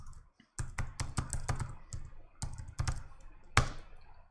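Typing on a computer keyboard: a quick, irregular run of key clicks, with one louder keystroke near the end.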